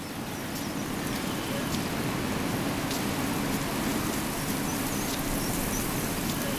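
Outdoor ambience fading in: a steady low rumble, as of distant traffic, with faint bird chirps and a few scattered ticks on top, swelling briefly about five seconds in.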